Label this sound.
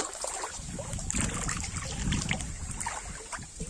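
water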